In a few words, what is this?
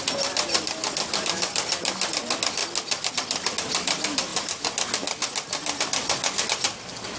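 percussion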